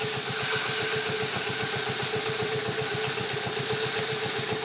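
Power-driven rice drum thresher running steadily, with a rapid, even pulsing and a steady hum. A dense hiss runs over it as bundles of paddy are held against the spinning drum and the grain is stripped off.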